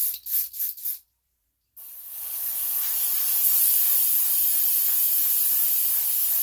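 Gravity-feed airbrush spraying paint through a stencil onto a crankbait. A few short puffs come in the first second, then a steady hiss of air and paint starts about two seconds in and holds.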